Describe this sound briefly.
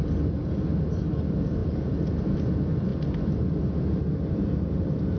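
Steady low roar of a Boeing 737-700's CFM56-7B jet engines and airflow as heard inside the cabin over the wing during the climb after departure.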